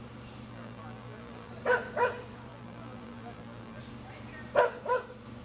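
A dog barking in two quick pairs, about a third of a second between the barks of each pair: one pair about two seconds in and another near five seconds. A steady low hum runs underneath.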